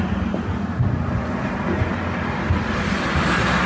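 A steady low rumble with two dull thumps, one about a second in and one near three seconds.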